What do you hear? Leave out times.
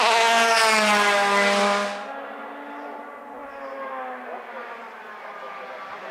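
Wolf GB 08 sports prototype racing uphill at full throttle, its high-revving engine climbing in pitch with a gear change, loud as it passes close. It fades.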